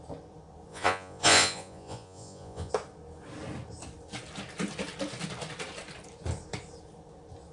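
A metal spoon clinking and scraping in a plastic cup as coffee is stirred and mixed, among sharp knocks from a canister and a bottle cap being handled. A louder short scrape comes about a second in, and a run of quick small clatter follows in the middle.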